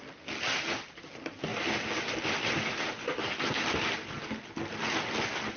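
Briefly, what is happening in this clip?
Cardboard box and packaging rustling and scraping as a folding metal-and-plastic dish-drying rack is unpacked by hand, with irregular swells of noise and a few light knocks.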